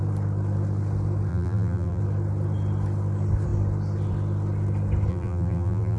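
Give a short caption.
Fish-tank air pump humming steadily as it drives air through an airstone in the etching tank's baffle chamber.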